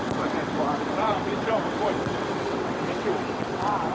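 A beach volleyball being struck by hands: three sharp slaps spread over the few seconds, over a steady outdoor haze, with distant voices calling in between.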